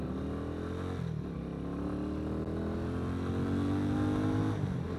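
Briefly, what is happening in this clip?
RPS Condor 150cc Grom-clone motorcycle's single-cylinder engine accelerating up through the gears.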